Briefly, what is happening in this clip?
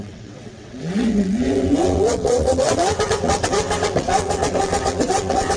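Lamborghini supercar engine being revved while parked.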